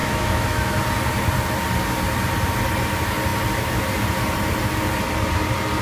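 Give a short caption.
DMG Gildemeister Twin 65 CNC lathe powered up and humming steadily, several steady whining tones over a low rumble.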